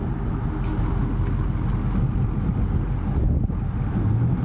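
Dodge Charger 392's 6.4-litre HEMI V8 idling on its stock exhaust as the car creeps forward at low speed, a steady low rumble.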